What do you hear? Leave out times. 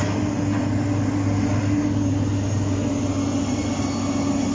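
Heavy diesel engines of a dump truck and excavator running at a fill site.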